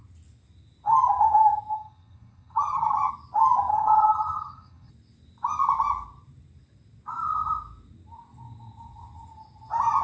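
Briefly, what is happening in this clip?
Zebra doves (perkutut) cooing back and forth.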